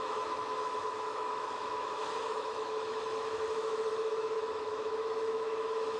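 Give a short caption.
Airbus A380's four jet engines running at low taxi power: a steady whine with two held tones over a jet hiss.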